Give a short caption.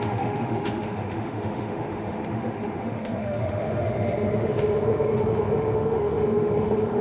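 Bacon sizzling in its grease in a cast-iron skillet: a steady hiss with scattered sharp crackles and pops.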